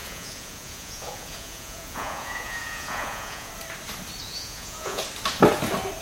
Ayahuasca is made of two main ingredients: the DMT containing vine Banesteriopsis caapi and the leaves of the chakruna - Psychotria viridis. The men prepare the vines, while the women of the church prepare the leaves. In this recording we can hear the women singing in distance while we, the men, are scraping the vine.(men and women are seperated during preparing and drinking the brew.)